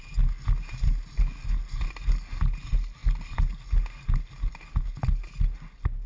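Running footsteps on dry desert dirt and gravel, about three heavy footfalls a second, heard as thumps through a head-mounted camera. Two sharp clicks come near the end.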